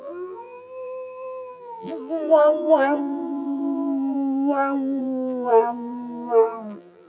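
Dog howling: one long drawn-out howl that starts softly and grows louder about one and a half seconds in, with several short sharp cries breaking in over it before it stops near the end.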